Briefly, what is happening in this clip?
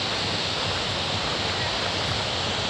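Steady, even rush of many waterfalls pouring into a pool.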